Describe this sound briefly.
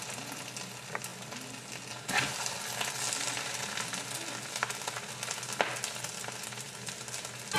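Tongs lifting saucy spaghetti out of a hot pot: a steady sizzle with wet stirring and scraping.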